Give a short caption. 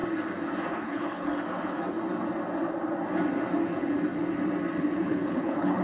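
Soundtrack of a TV drama heard through a television's speaker.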